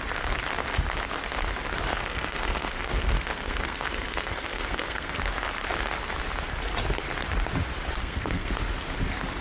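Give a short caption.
Steady rain falling and pattering on surfaces, with many individual drops ticking sharply and a low rumble underneath.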